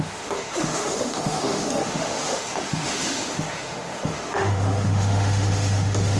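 Steel ladle stirring kadhi in a metal cooking pot, with scattered clinks and scrapes of the ladle against the pot. A low steady hum comes in about four and a half seconds in and stops just before the end.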